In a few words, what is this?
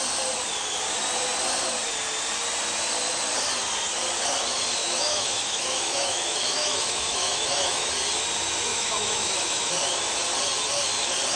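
drone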